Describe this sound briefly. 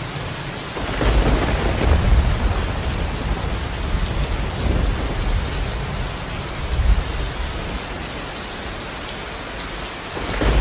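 Steady rain with two long rolls of thunder.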